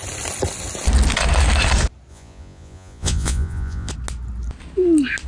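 Wood fire crackling and hissing under mackerel grilling in a wire basket. About one and a half seconds in it cuts off abruptly to quiet, broken by a few sharp clicks and taps.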